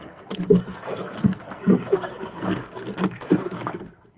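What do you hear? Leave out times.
Water slapping and sloshing against the hull of a small outrigger boat, with irregular knocks throughout.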